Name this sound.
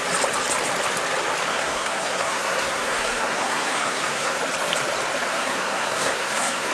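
running water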